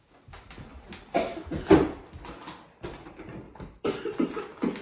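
A heavy gift-wrapped present being handled and set down, its wrapping paper crinkling in many short crackles. There are two brief cough-like vocal sounds about a second and a half to two seconds in.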